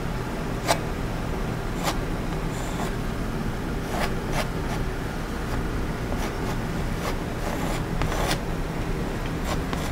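Palette knife loaded with oil paint scraping across a stretched canvas in short strokes, laying in a mountain wet on wet. The strokes come about once a second, then several in quick succession near the end.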